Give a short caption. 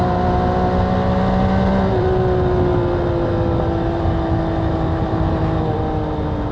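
MV Agusta Brutale 800RR's three-cylinder engine running under way, heard from on the bike with no wind noise.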